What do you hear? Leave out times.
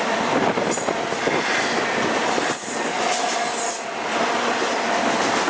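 Intermodal freight train of trailer-laden flatcars rolling past close by: a loud, steady rumble and clatter of steel wheels on rail, with now and then a brief high squeal from the wheels.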